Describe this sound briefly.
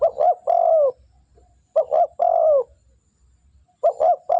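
Spotted dove cooing.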